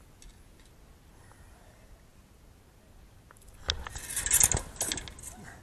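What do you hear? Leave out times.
Close handling noise.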